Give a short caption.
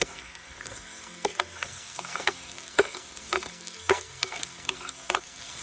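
Sliced onions frying in hot oil in a pan over a wood fire, sizzling with a steady hiss and many sharp crackling pops, with the clicks of a spatula stirring them.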